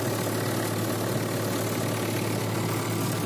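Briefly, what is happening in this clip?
John Deere W70 combine harvester's diesel engine running steadily.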